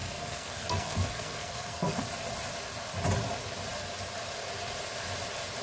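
Bean sprouts and vegetables sizzling faintly in a frying pan as they are stirred with a wooden spatula, with a few knocks of the spatula against the pan, the loudest about three seconds in.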